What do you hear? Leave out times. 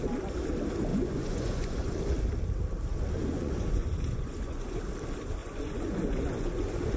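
Steady wind buffeting the microphone over sea water washing along a sailboat's hull as it sails.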